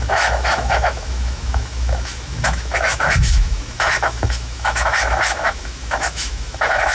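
Zebra Mildliner marker writing on paper by hand: faint, soft scratching strokes that start and stop as each letter is formed.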